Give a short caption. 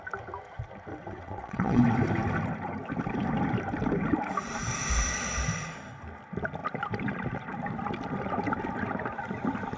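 Scuba diver breathing through a regulator underwater. Each breath gives a short hiss on the inhale.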